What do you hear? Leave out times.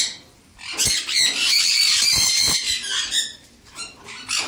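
Caged parrots screeching.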